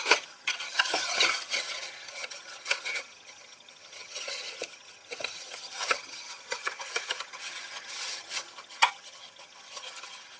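Paper box being handled and squeezed while a tuck-in flap is worked into its slot: paper rustling and scraping with many small taps and clicks, and one sharper tap about nine seconds in.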